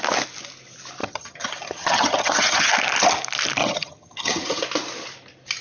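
Plastic shrink wrap crinkling and tearing as it is pulled off a hockey card box, then foil card packs rustling as they are taken out and stacked.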